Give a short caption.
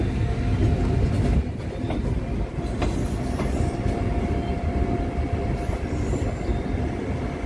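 Indian Railways passenger coaches of the Chakradharpur Express rolling along the rails, heard from an open coach doorway: a steady rumble and rattle of wheels on track.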